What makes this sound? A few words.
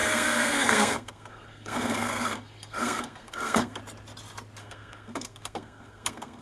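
drill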